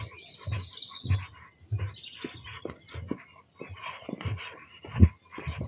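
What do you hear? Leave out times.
Small birds calling and singing.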